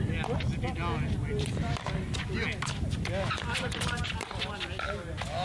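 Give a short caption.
Pickleball paddles striking a plastic ball in rallies: sharp pops at irregular intervals, over low wind rumble on the microphone.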